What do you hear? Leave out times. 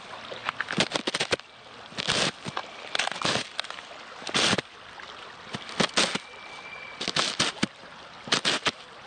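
Footsteps of hiking boots on thin river-edge ice.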